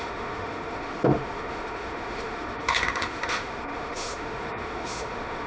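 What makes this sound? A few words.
spray can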